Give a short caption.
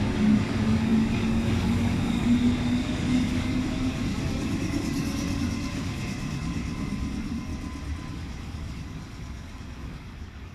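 Yellow JR West 115-series electric train pulling away from the platform. Its traction motors whine upward in pitch as it gathers speed over a steady rumble of wheels on the rails.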